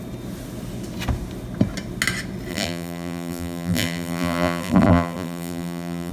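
Kitchen knife clinking and scraping against a plate while cutting and lifting soft kabab mixture: a series of short sharp clicks and knocks, the loudest about four and a half seconds in.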